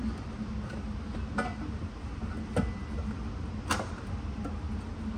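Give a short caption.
Scattered metal clinks and knocks of hand tools against engine parts, several of them sharp and loud, over a steady low hum.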